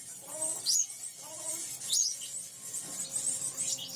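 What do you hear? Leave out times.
Caged finches chirping.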